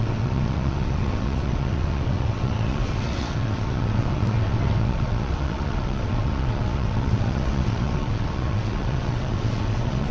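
Railway station platform ambience: a steady low hum over a constant, even rush of background noise.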